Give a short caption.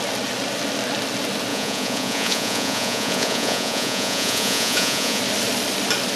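Oyster blade steak sizzling as it sears on a hot cooking surface, a steady frying hiss with a few sharp clicks.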